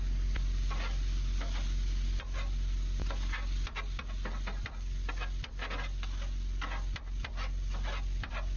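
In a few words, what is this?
griddle frying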